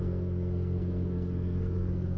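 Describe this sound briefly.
2013 Hyundai Genesis Coupe's 3.8-litre V6 through an ISR race exhaust, heard from inside the cabin.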